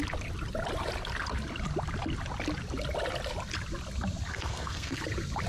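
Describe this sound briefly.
Water splashing and dripping around a kayak under way as it is paddled, a continual patter of small irregular splashes and drips.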